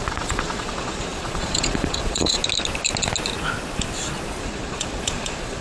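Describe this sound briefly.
Handling of a leather medical pouch.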